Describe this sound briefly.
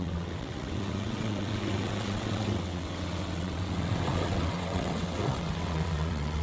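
Nissan Navara's 2.5-litre four-cylinder turbodiesel working hard as the pickup climbs a muddy, rutted slope, its revs rising and falling. It grows steadily louder as the truck nears.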